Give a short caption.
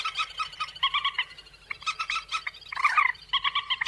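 Recorded calls of the cuốc biển, a rice-paddy waterbird of the rail family, used as a trapping lure: a dense run of rapid, repeated calls with several voices overlapping, broken by a few short sharp notes.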